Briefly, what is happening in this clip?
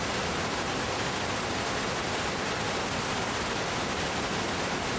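Loud, steady static hiss: an even noise with nothing else in it. It is a fault on the recording's sound track rather than a sound in the room.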